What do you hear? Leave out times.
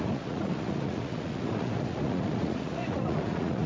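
Wind buffeting the camcorder microphone, a steady rumbling hiss.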